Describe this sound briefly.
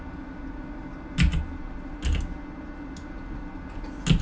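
Computer keyboard keys pressed one at a time at irregular intervals, a scattering of sharp clicks over a steady low hum.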